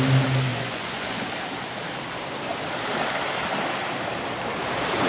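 Small waves washing up on a sandy beach: a steady hiss of surf, growing a little louder near the end.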